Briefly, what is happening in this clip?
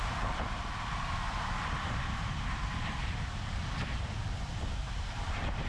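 Steady low rumble of a moving vehicle, with a faint wavering whine over it.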